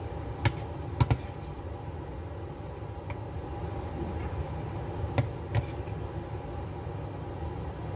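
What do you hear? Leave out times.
A spoon or ladle clinking and scraping against a pot and bowl as thick chili paste is scooped out to serve. About ten sharp clinks come at irregular intervals over a steady background hiss.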